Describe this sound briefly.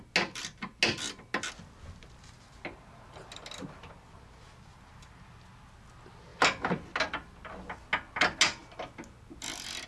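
Hand socket ratchet clicking in short, uneven strokes as a tow hook mounting bolt is tightened in a cramped spot, mixed with light metal clinks of the socket.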